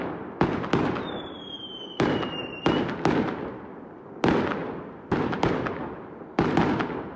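Fireworks going off: about a dozen single loud bangs at uneven intervals, each trailing off in a long echo. A thin falling whistle sounds between about one and three seconds in.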